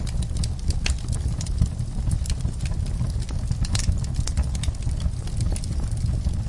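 Wood fire burning in a fireplace: a low steady rumble with irregular crackles and pops, one louder pop about one and a half seconds in.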